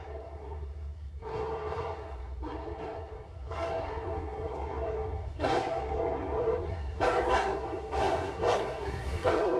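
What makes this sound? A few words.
train horn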